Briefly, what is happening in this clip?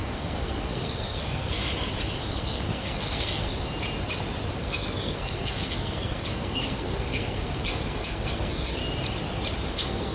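Songbirds singing faintly over a low, steady background noise. Scattered warbling phrases come first.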